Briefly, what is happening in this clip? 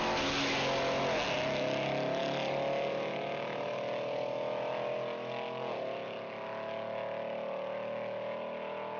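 A racing vehicle's engine accelerating hard through the gears: its pitch climbs steadily and drops sharply at each of several gear shifts.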